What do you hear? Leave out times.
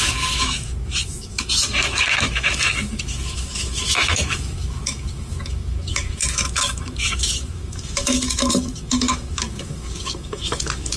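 A plastic bottle and fishing line being handled.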